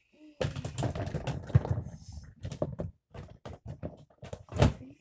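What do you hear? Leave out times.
Fidget toys being put away by hand.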